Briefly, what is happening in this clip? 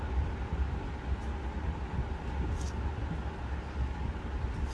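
Reed calligraphy pen scratching on paper in short strokes, a handful of brief scratches spread through, over a steady low background rumble.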